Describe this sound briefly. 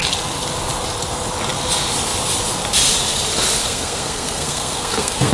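Oysters in the half shell sizzling on a charcoal grill, a steady hiss.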